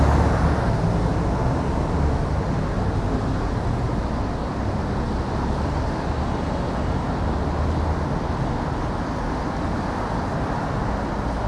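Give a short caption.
City street traffic: a steady wash of vehicles passing.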